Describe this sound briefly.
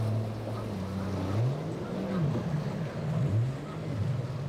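Boat engines revving up and down again and again as boats are throttled through breaking waves.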